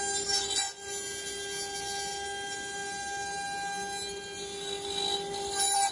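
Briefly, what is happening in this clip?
Axiom CNC router's spindle running with a steady whine while its small end mill carves letters into a wooden sign.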